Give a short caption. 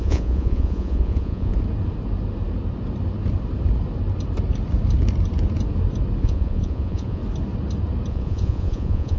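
Cabin noise of a car driving on a snow-covered street.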